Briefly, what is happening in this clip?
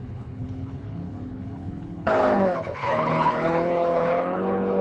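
Drift car's engine running at high revs through a sustained slide, with tyre squeal.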